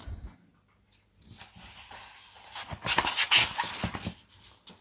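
Pages of a glossy magazine being turned by hand, paper rustling and flapping, loudest about two and a half to three and a half seconds in.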